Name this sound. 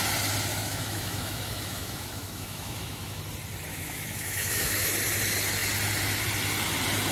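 ocean waves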